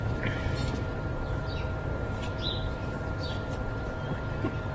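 A small bird chirping outdoors: short high chirps, about one a second, over a low steady rumble and a faint hum.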